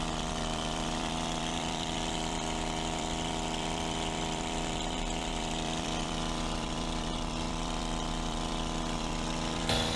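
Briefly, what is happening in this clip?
Utva 66 light aircraft's piston engine droning steadily, heard from inside the cabin, its tone changing abruptly several times.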